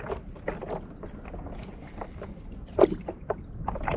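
Water slapping and lapping against a stand-up paddleboard, with a low wind rumble on the microphone. A sharper, louder slap or knock comes about three seconds in.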